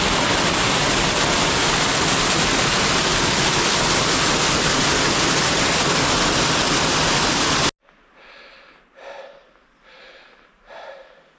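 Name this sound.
rushing noise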